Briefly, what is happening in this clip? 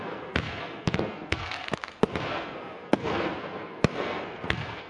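Small-tube multi-shot firework cakes firing a rapid barrage.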